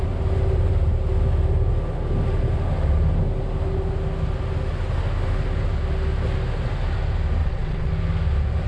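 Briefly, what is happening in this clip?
Party boat's engines running steadily underway, a constant hum, with wind gusting on the microphone.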